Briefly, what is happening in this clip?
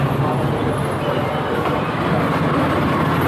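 Steady low rumble of road traffic, a motor vehicle running.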